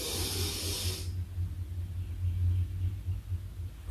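A breath drawn in through the nose for about a second, then held: near silence with only a low steady hum.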